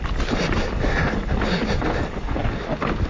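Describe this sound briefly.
Mountain bike rolling fast down a rocky dirt singletrack: tyres crunching over stones and roots with a constant clatter of knocks and rattles from the bike, over a steady low rumble.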